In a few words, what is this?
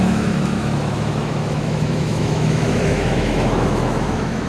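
motor vehicle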